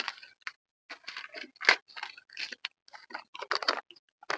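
Folded paper slips being unfolded and handled: a run of soft, irregular crinkles and rustles close to a clip-on microphone.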